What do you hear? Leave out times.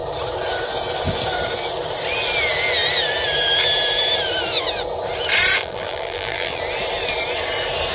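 Electric motors and plastic gearboxes of an RC Volvo excavator whining and grinding in short runs as it swings and digs into dirt.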